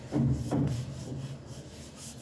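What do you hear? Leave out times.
Onion stuffing being spread over a rolled-out roti: soft rubbing and scraping.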